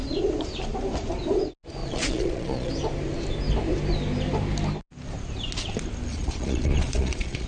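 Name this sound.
chicken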